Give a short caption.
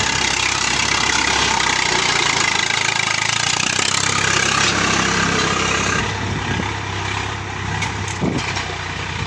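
Swaraj 855 FE tractor's three-cylinder diesel engine running steadily under load as it pulls a cultivator through ploughed soil.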